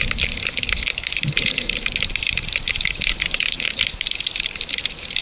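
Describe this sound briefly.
Underwater crackle of a Hawaiian reef: a dense, continuous patter of tiny sharp clicks from snapping shrimp.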